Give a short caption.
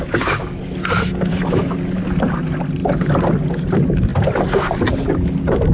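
Waves slapping irregularly against a small boat's hull and wind buffeting the microphone, over a steady low hum.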